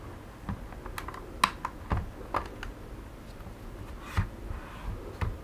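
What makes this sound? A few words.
plastic casing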